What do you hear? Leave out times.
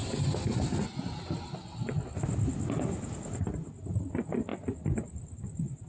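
Many distant fireworks and firecrackers going off across a wide area.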